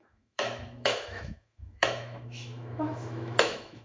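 Bathroom exhaust fan on a wall rocker switch, starting suddenly about half a second in with a steady low hum and rush of air, breaking off briefly and running again, with a sharp click near the end.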